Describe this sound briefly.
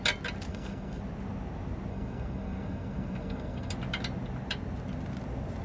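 Hand tools on exhaust clamp bolts: a ratchet and a box-end wrench clicking and clinking against metal in irregular clusters as the bolts are worked loose.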